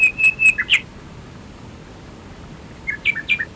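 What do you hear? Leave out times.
A waterfall and stream rush steadily while a bird calls in short chirping phrases.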